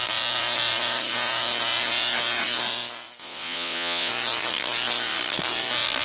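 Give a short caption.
Tesla coil discharging.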